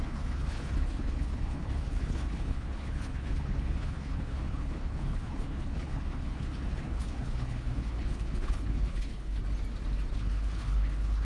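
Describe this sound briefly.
A bus engine and road noise heard from inside the cab while driving: a steady heavy low drone whose engine pitch shifts up and down a few times.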